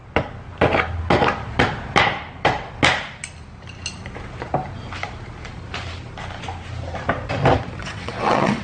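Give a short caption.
A paper cup of Buldak instant noodles being handled and opened by hand.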